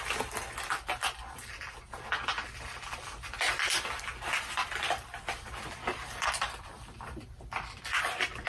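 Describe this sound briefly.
Doll packaging being handled and pulled apart by hand: irregular clicks, crackles and rustles of cardboard and plastic.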